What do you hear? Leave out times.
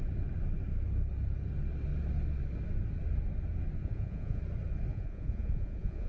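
Road vehicle driving steadily, heard from inside the cabin: a continuous low engine and road rumble with a faint steady high whine above it.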